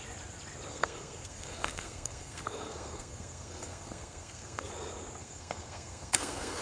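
Steady high-pitched insect drone over quiet outdoor ambience, with a few faint clicks scattered through and a sharper crack near the end.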